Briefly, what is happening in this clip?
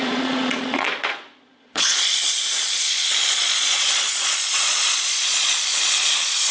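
Plasma cutter cutting through a steel tube: a loud, steady hiss of air and arc with a hum under it. It stops and restarts several times.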